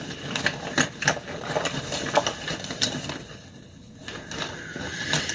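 Rummaging through a bag crammed with makeup products: small plastic cases and tubes clicking and knocking together with some rustling, with a short lull about three and a half seconds in.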